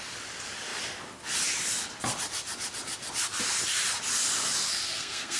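Hands rubbing firmly along a freshly glued leather belt layer, pressing it down so the glue adheres. Repeated scuffing strokes begin about one and a half seconds in, with one sharp knock just after two seconds.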